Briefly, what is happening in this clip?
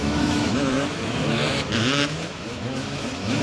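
Several motoball motorcycles running together, their engines revving up and down in overlapping glides as the riders accelerate and slow.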